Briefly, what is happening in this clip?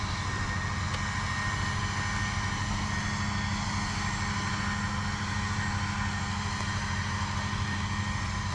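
A steady mechanical hum from a motor or engine running continuously, with several held whining tones above the low drone.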